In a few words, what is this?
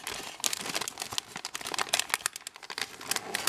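plastic wrapper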